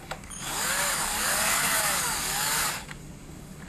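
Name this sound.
drill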